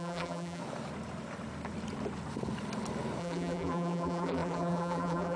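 Twin radial engines of a Grumman HU-16 Albatross flying boat droning on its landing approach, a steady hum that grows gradually louder as the plane comes closer.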